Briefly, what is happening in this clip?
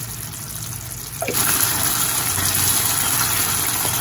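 Water running steadily in a kitchen.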